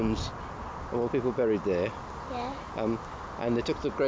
Efford Walk Two: History of Elephants Graveyard - History of Elephants Graveyard